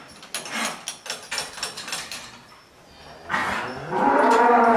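A cow moos once near the end, one call of about a second and a half that swells and then dies away, the loudest sound here. Before it, scattered light knocks and clatters.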